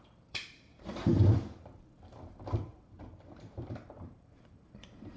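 Handling noises from objects moved about on a table: a series of knocks and clatters, the loudest a heavy thud about one and a half seconds in.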